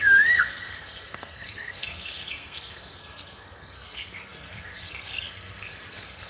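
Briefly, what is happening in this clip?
Birdsong.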